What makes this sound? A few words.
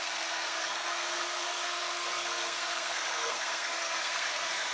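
bandsaw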